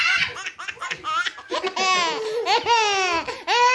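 Baby laughing: a run of short, choppy chuckles, then three longer high-pitched squealing laughs.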